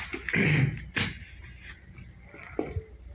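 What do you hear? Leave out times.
Paper sheets rustling and crinkling as they are handled, in several short bursts.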